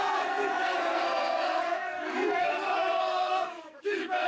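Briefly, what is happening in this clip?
A group of young male footballers chanting together in celebration, many voices loud and in unison.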